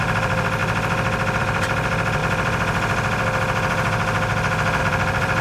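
Sailboat's engine running steadily under way, a fast even beat with a steady hum, driving the boat against the tidal current in light wind.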